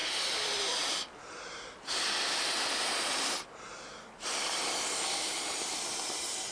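A person blowing up an inflatable camping pillow by mouth: three long, airy exhalations into the valve, the last one the longest, with short pauses for breath between.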